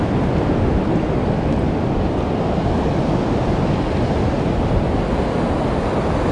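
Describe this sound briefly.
Steady outdoor rushing noise, heaviest in the low end.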